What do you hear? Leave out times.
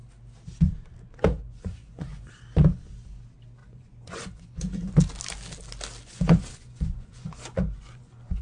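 Foil trading-card packs crinkling and being torn open by hand, with sharp knocks as packs and cards are handled and set down on the desk.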